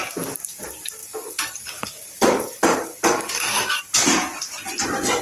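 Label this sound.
frying pan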